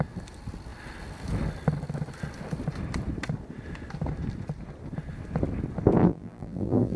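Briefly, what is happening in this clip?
Wind rushing over the microphone of a camera riding on a moving road bike, gusting unevenly.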